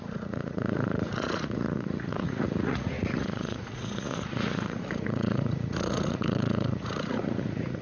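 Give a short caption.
Gray tabby domestic cat purring continuously, the purr swelling and easing with its breaths.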